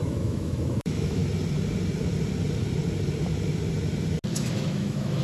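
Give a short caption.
Steady heavy rumble of a mechanical forging hammer's electric motor and belt-driven flywheel running.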